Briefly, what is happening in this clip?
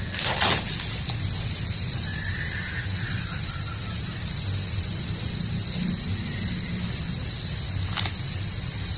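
A steady, high-pitched insect chorus chirring throughout.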